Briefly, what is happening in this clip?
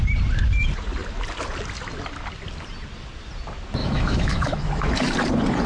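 Canoe on a river.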